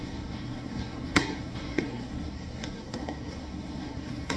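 A few sharp clicks and taps from objects being handled, the clearest about one and a half seconds in and another half a second later, over a steady low hum in the room.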